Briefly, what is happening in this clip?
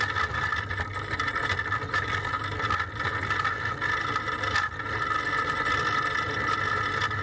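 Caged dirt-track racing kart engines idling steadily while the karts sit lined up, heard from onboard one of them.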